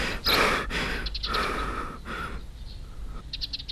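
A faint human sigh about half a second in, otherwise near silence.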